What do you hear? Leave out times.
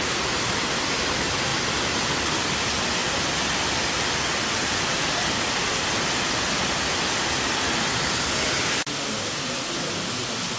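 Waterfall rushing: a steady, even hiss of falling water.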